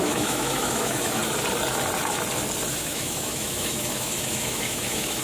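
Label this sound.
water tap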